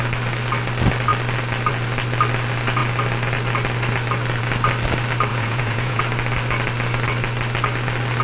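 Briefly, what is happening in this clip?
A steady low hum with faint, irregular crackles and ticks over it.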